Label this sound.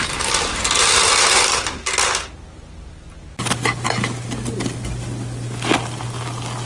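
cake crust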